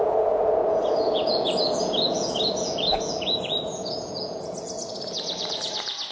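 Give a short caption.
Birds chirping in three runs of quick, high notes.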